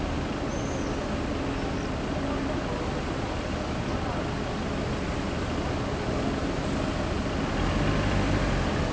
This recording is one of a series of recording, mapping the changing soundscape around St Denis (Recorded with the on-board microphones of a Tascam DR-40).
Saint-Denis, France